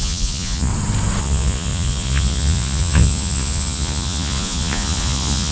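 Steady high-pitched chirring of summer insects such as crickets, with a few light knocks; the loudest comes about halfway through.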